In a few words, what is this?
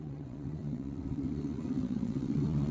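glass bowl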